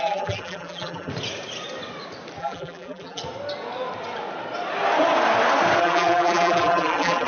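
Basketball game sound in an arena: sneakers squeaking and a ball bouncing on the court. About five seconds in, the crowd noise swells suddenly and stays loud, cheering after the play at the rim.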